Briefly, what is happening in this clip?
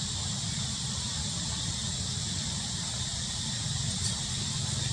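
Steady outdoor ambience: a constant high insect drone with a thin whine on top, over a low steady rumble.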